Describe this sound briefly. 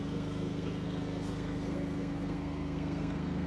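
A steady low engine-like hum, made of several constant pitched tones under an even background hiss.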